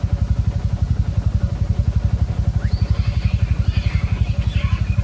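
An idling motorcycle-type engine gives a steady low pulsing rumble, about eight to ten beats a second. From about three seconds in, long-tailed macaques scream in high-pitched, wavering cries.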